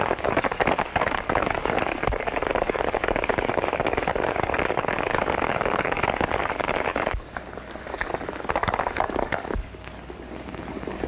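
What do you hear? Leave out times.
Horses galloping in a dense clatter of hoofbeats, with sharp cracks of gunshots among them.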